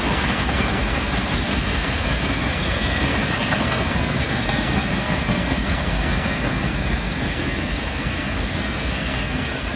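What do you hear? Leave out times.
CSX freight train of heavily loaded flatcars rolling past: a steady heavy rumble of steel wheels on the rails with clickety-clack over the rail joints.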